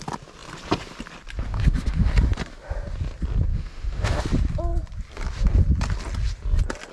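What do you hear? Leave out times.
Footsteps and shoe scrapes on granite rock while scrambling uphill: irregular clicks and scuffs, with bursts of low rumble on the microphone.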